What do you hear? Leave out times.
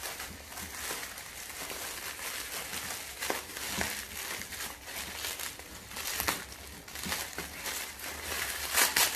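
A plastic courier mailer bag crinkling and crackling as hands open it. After a short lull, bubble wrap rustles as a package is unwrapped.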